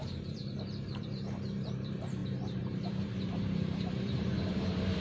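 Small birds chirping in quick short notes over a steady low engine hum that grows gradually louder toward the end.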